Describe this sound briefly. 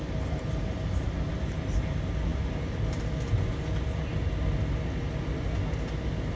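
Steady low rumble inside an airliner cabin during taxi.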